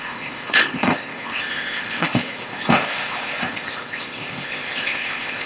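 Sharp clinks of a spoon and a flour scoop against a glass mixing bowl as flour is worked into mashed potatoes: about five in the first three seconds, then quieter stirring. A low steady hum runs under them.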